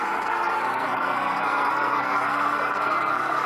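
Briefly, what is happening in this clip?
Honda NT700V's V-twin engine running under way.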